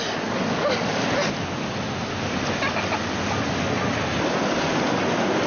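Sea surf breaking and washing over rocks and sand at the shoreline: a steady rushing noise that slowly swells louder.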